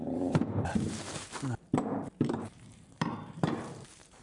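Unboxing noises: a cardboard box cut open and plastic packaging rustling, with rubber-coated magnetic mounts and metal brackets knocked and clinked onto a wooden workbench in a series of sharp taps.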